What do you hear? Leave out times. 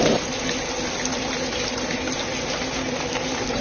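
Steady rain hiss with birds chirping.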